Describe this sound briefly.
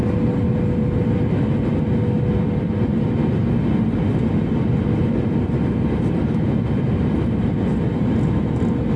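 Airbus A320neo cabin noise in flight: the steady, loud roar of the jet engines and airflow heard from inside the cabin, with a faint steady tone over it.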